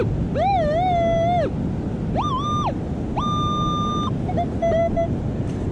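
Minelab Equinox metal detector sounding target tones as its coil passes over a buried metal target: a low wavering tone twice, then two higher steady tones, then a few quick short low beeps near the end. Steady surf hiss underneath.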